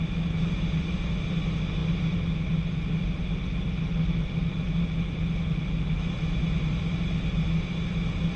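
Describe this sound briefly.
Steady drone of a light training aircraft's piston engine and propeller in flight, heard inside the cockpit: an even low hum with a constant higher whine over it.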